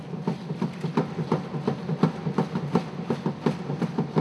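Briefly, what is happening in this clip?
Live ensemble of hand drums playing a fast, driving, steady rhythm for the dancers.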